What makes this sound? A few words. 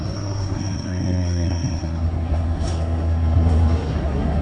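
traffic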